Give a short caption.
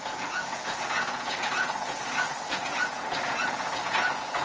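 Treadle lathe running.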